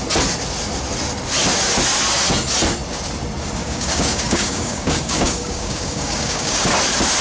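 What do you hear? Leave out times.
Freight train of open-top wagons rolling past right beside the track: loud wheel rumble with sharp clacks as the wheels cross rail joints, swelling and dipping as each wagon's wheelsets go by.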